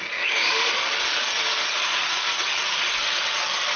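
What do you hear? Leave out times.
A handheld power tool with a stone-cutting blade dry-cutting a granite countertop slab.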